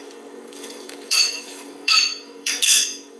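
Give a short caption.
Heavy granite pestle pounding in a granite mortar.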